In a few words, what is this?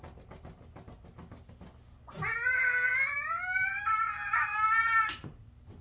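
human voice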